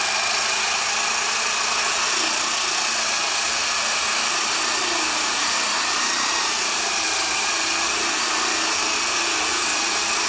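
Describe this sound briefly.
Homemade core drill built from an angle grinder, running steadily as its core bit cuts into a concrete slab with water fed to the bit. It makes a continuous motor whine whose pitch wavers slightly under load.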